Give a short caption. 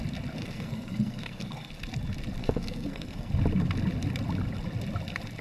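Scuba regulator exhaust bubbles heard underwater through a GoPro housing.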